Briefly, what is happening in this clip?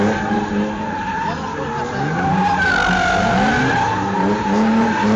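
BMW 3 Series (E36) saloon sliding sideways through a cone slalom: its tyres squeal in long, wavering screeches while the engine revs rise and fall again and again. The squeal breaks off briefly a few times as the car straightens between turns.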